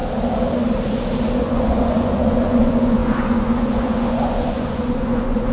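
A low, steady droning hum on two unchanging tones over a faint rumble, with faint swells of soft noise above it: a sustained ambient drone on the film's soundtrack.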